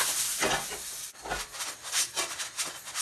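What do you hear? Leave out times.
A silicone spatula knocking and scraping against a nonstick frying pan as a kimchi pancake is worked loose and flipped, with the batter hissing in the hot oil.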